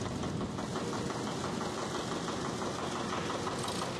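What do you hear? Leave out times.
Tractor engine running steadily at idle, with a rapid, even pulse of firing strokes.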